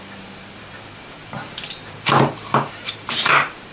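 A few short, sharp metal clicks and knocks, the loudest near the end, as a freshly reassembled aluminium platform bicycle pedal is rocked on its axle to check for play and a wrench is set down on the table. A little bearing play remains.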